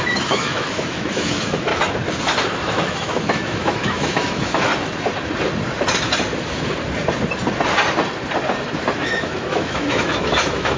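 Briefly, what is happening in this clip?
Freight train's tank cars rolling past on jointed rail: steel wheels clicking and rumbling on the track.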